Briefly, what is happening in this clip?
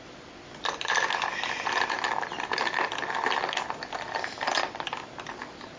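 Metal straw stirring ice cubes in a glass mug of cold coffee.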